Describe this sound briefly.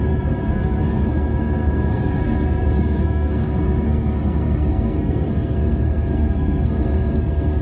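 Airbus A320 jet engines at climb power, heard inside the cabin near the wing.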